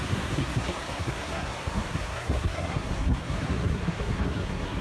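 Whitewater river rushing over boulders in a rocky gorge, a steady hiss of water, with wind buffeting the microphone in gusts.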